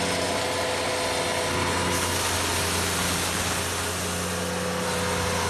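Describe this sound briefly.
Ventrac compact tractor's engine running steadily while it drives a rotary broom through snow.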